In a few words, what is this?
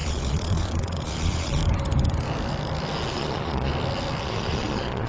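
fishing reel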